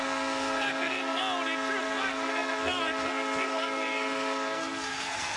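Ice-hockey arena goal horn sounding one long, steady blast, which cuts off about five seconds in: the signal of a home-team goal. A crowd cheers and shouts over it.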